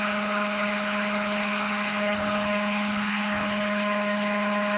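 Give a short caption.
Small electric motor spinning a disc fan inside a homemade plastic tube, running with a steady whine.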